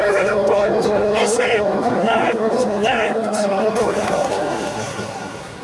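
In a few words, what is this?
hovercraft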